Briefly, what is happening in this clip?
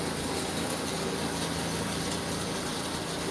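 Water tanker truck's engine running steadily, with the hiss of water spraying from the hose it feeds.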